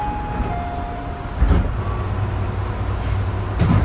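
Tobu 50050 series train's passenger doors and door chime: two falling chime tones, then a dull thump of the sliding doors about two seconds in and a heavier one near the end, over the car's steady low hum.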